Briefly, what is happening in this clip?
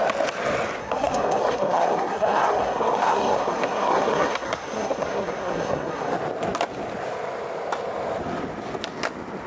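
Skateboard wheels rolling on concrete.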